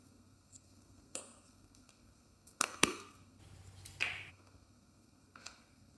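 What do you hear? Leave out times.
Small plastic toy container being handled.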